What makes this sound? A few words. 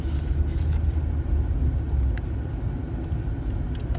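car interior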